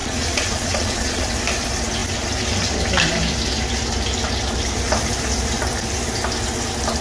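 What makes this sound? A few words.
frying pan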